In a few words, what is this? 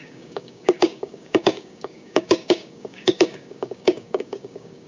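chisel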